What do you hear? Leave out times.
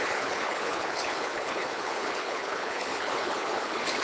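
River water flowing steadily around a floating tube, in a stretch of rapids and rocks.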